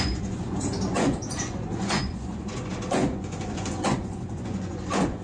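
A heavy long-handled hammer striking metal by hand in a slow, steady rhythm: six blows about a second apart, some leaving a brief ring.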